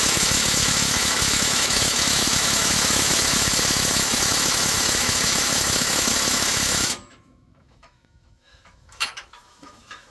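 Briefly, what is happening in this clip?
Impact wrench hammering on a truck's track bar bolt through a torque-limiting extension.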